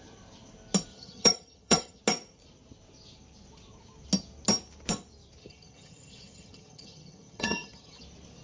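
Hammer striking the steel parts of a disassembled manual transmission, ringing metal-on-metal taps: a run of four about half a second apart, then three more, then a single one near the end.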